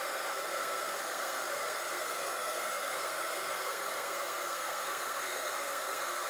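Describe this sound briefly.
Craft heat embossing gun blowing steadily with a high whine as it melts embossing powder on a small metal piece.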